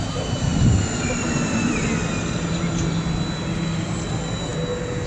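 Electric multiple-unit regional train (Alstom Coradia Continental, DB class 1440) pulling in and braking to a stop at a platform. Its traction motors whine in several high tones that slowly fall in pitch over a low running rumble, which swells briefly about half a second in.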